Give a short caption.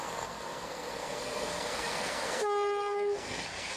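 A series of British passenger trains passing at speed through stations, several sounding their horns in short blasts, some of them two-tone.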